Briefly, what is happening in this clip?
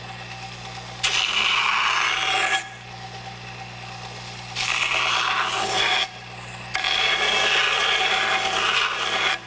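Kalamazoo belt grinder running with a steady motor hum while the edge of a Kydex thermoplastic holster is pressed against the moving abrasive belt, giving a scraping sanding sound.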